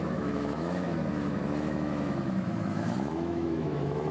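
BMW drift car's engine running close to its exhaust, its pitch dipping and rising again with light throttle blips, a clear rise about three seconds in.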